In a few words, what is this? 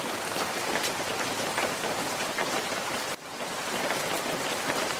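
hiss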